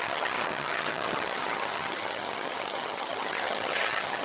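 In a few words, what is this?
sea waves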